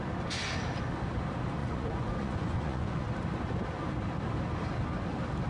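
Steady low rumble of the heavy crane's engine running during the lift of a 25,000-pound HVAC section. About half a second in there is one short, sharp hiss of released air.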